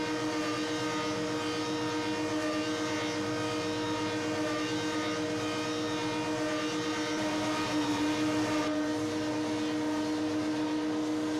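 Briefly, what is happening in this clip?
Bacci multi-spindle copy lathe running, turning and sanding hickory wheel spokes: a loud, steady machine whine over the hiss of wood being cut and sanded.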